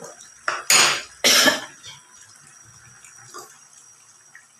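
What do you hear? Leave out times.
A metal spoon and ladle clink and knock against a metal wok while salt is added and a curry is stirred.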